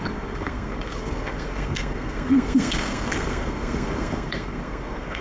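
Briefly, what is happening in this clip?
Close-up chewing of a piece of chocolate: faint, scattered wet mouth clicks.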